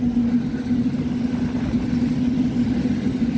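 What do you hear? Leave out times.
An ST45 diesel-electric freight locomotive approaches and passes.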